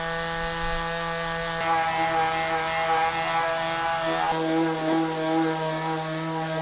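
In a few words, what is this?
sander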